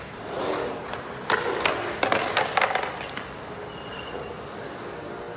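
Skateboard rolling on a concrete bowl, with sharp clacks and knocks from the board, several of them between about one and two and a half seconds in, then quieter rolling.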